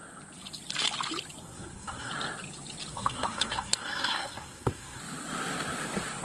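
Water splashing and trickling close by, with a few sharp clicks from about five seconds in and more near the end: a hooked fish being played at the side of the boat.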